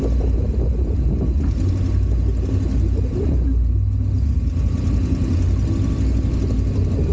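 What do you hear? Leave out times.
Off-road vehicle driving over sand, picked up by a camera on its hood: a steady low engine and drivetrain rumble.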